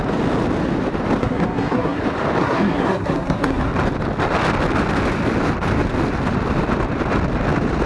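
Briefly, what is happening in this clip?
Strong hurricane wind blowing hard across the microphone, loud and steady, over the wash of heavy surf.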